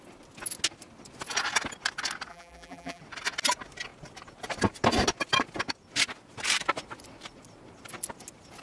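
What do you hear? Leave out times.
Small metal parts clinking and aluminium extrusion profiles knocking on a wooden board while a T-slot frame is assembled: hammer nuts, corner brackets and screws being handled and fitted. Irregular clicks and clatters come with short pauses between them.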